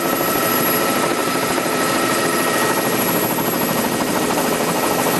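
Steady helicopter engine and rotor noise, heard from aboard the aircraft, running evenly without change.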